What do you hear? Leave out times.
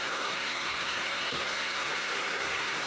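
Handheld electric heat gun blowing hot air at a steady, unchanging pitch and level, drying freshly brushed white paint on a wooden door.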